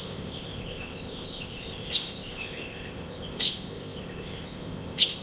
Sound effects > Animals
Subject : Recording birds in front of my residency. Focusing on a small one about 10m away, he's the loudest peaks in the recording. Date YMD : 2025 July 02 06h15 Location : Albi 81000 Tarn Occitanie France. Sennheiser MKE600 with stock windcover P48, no filter. Weather : Small wind/breeze of air, grey sky 22° 84% humidity. Processing : Trimmed in Audacity. Notes : Tips : With the handheld nature of it all. You may want to add a HPF even if only 30-40hz.
Sennheiser, 81000, Single-mic-mono, France, Shotgun-mic, Shotgun-microphone, MKE600, July, Tarn, MKE-600, Hypercardioid, Tascam, morning, Occitanie, Albi, Bird, FR-AV2, City